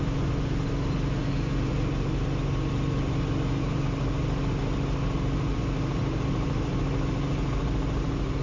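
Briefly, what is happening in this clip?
Helicopter in flight: the engine and rotor make a steady, loud drone with a low hum that does not change.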